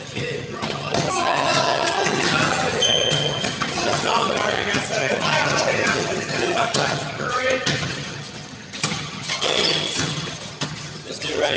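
Basketballs bouncing now and then on a hardwood gym floor, with voices talking and laughing around them.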